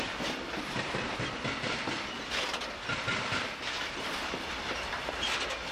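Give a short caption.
Open high-sided freight wagons rolling past close by, their wheels clattering over the rail joints with a steady rumble.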